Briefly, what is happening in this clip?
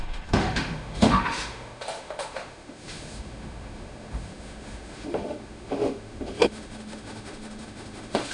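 Water splashing and trickling amid short knocks, clicks and brief hissing sprays from household handling.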